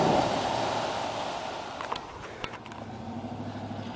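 Full-size Ford Bronco driving through mud, engine running. A loud rush of noise fades over the first two seconds, and a few sharp clicks come about two seconds in.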